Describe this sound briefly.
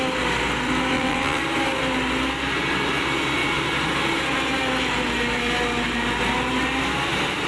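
Massey Ferguson 385 diesel tractor running under load, driving a Celmak stationary silage chopper as green corn stalks are fed in, with the whir and hiss of chopped forage blown up the spout.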